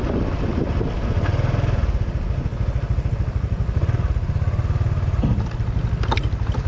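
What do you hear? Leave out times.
Honda XRM 125 Fi's single-cylinder four-stroke engine running steadily as the motorcycle rides downhill, heard from the bike itself.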